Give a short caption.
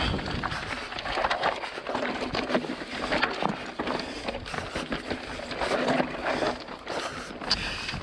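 Mountain bike descending a rocky, loose dirt trail: knobby tyres crunching and skittering over stones, with the bike rattling over each bump in a steady stream of clatter. The camera is held in the rider's mouth, so jolts and wind come through close and uneven.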